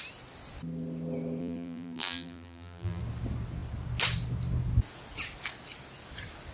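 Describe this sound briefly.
Wrist-brace slingshot being shot.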